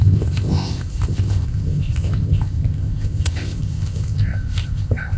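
A newborn piglet and its sow stir in straw with faint rustling, and the piglet gives four short high squeaks near the end. A low steady drone runs underneath.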